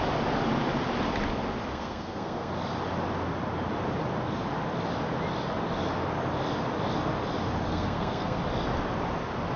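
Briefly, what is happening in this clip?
Sportfishing boat's engines running as it passes through the inlet, mixed with wind and breaking surf.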